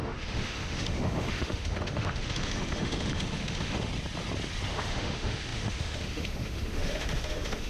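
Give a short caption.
Wind buffeting the camera microphone as a Jamis Defcon 1 enduro mountain bike is ridden fast downhill, with a continuous rumble of tyres on dirt. Many short clacks and rattles come from the bike as it runs over rough ground.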